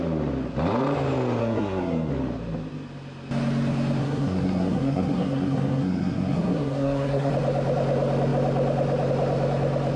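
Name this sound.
car engine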